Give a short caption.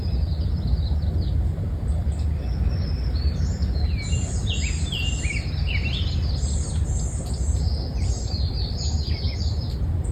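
Several songbirds singing and chirping in woodland, their high calls and trills overlapping, over a faint low steady rumble.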